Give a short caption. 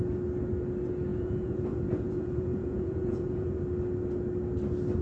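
Izuhakone Railway 5000 series electric train running, heard from inside the car.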